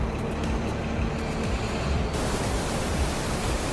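Low rumble of a site dumper's engine running. About two seconds in, a steady hiss of rain cuts in suddenly.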